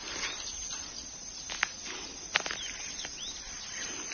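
Open-air riverside ambience: a steady high insect drone with a few short bird chirps, and two sharp clicks just under a second apart about two seconds in.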